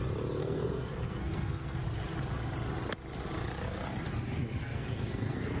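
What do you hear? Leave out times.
Motorcycle and motor-tricycle engines running as traffic passes, over a steady low rumble.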